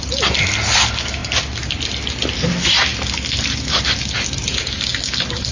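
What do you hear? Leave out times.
A thin jet of water under hose pressure spraying out of a heat exchanger's open fitting and spattering onto a metal bench, with scattered drips.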